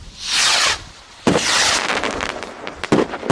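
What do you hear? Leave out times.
Fireworks rockets from a Nico Rocket Rallye assortment launched one after another, each rising with a rushing whoosh and bursting with a sharp bang that echoes away.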